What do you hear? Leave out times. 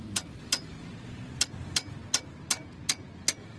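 Hand tools tapping on the truck's steel axle housing.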